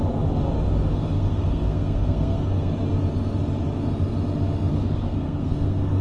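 Doosan DX180 excavator's diesel engine running under load with its hydraulics working as the boom lifts, heard from inside the cab: a steady low drone, with higher tones falling in the first second and shifting again near the end.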